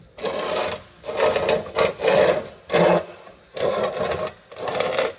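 The cut edge of a shortened steel Subaru oil pan scraped back and forth on sandpaper on a bench to flatten it: six rasping strokes with short pauses between them.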